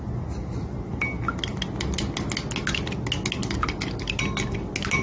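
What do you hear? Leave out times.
Wooden chopsticks beating a raw egg in a glass bowl: a quick run of clicks and taps against the glass, some leaving a short ring.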